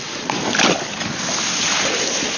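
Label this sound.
water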